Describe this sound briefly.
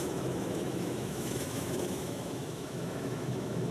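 Ryko US2001 touch-free car wash gantry spraying triple foam onto the car, heard from inside the cabin as a steady rushing wash of liquid on the body and glass.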